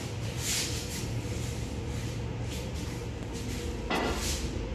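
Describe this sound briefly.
Knife cutting through a baked puff-pastry crust on a plastic cutting board: a few scattered crunches and knocks.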